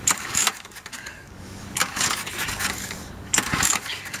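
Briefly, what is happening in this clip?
Walk-behind lawn mower engine being cranked by its pull-cord recoil starter.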